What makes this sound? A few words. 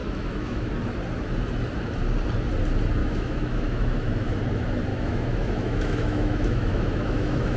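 ventilation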